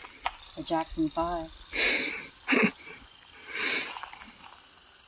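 Soft, wordless human voice sounds: a few faint murmured, wavering calls, then breathy puffs and a short sharp breath about two and a half seconds in.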